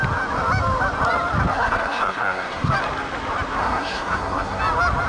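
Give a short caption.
A large flock of geese on the water honking continuously, a dense chorus of many overlapping calls.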